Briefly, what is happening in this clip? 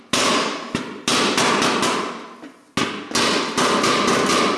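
Mallet blows on the porcelain-enamelled steel lid of a Weber kettle grill, knocking out dents.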